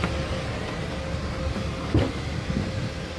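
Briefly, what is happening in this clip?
Rear door of a Ford Super Duty pickup being opened: a few short clicks and knocks.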